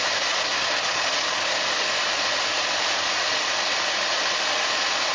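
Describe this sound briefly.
Eight 12 V 775-type DC motors driving a 3D-printed ABS gearbox (overall ratio 1:2187) while it winds up a load of about 44 kg. It runs as a steady high whine with rattling gear noise.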